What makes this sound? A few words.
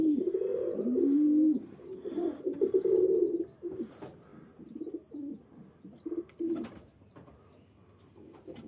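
pigeon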